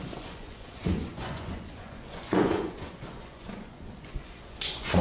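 A few separate knocks and thuds of books being set down and shifted inside a wooden box, about one, two and a half, and five seconds in.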